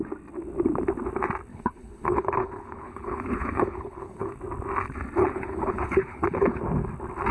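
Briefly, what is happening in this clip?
Muffled underwater sound picked up by a camera held under the surface of a river: churning water with frequent irregular knocks and bumps as the swimmer moves, over a steady low drone.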